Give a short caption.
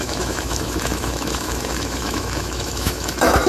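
Cassava curry in coconut milk bubbling at a simmer in a pot: a soft, steady crackle of bursting bubbles.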